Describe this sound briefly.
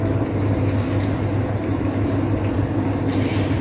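Steady low hum of a motor vehicle engine running, with a few faint clicks over it.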